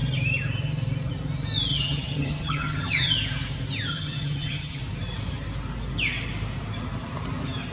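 Birds calling: a handful of quick, high whistles that sweep downward, most of them bunched together near the start and one more a few seconds later, over a steady low hum.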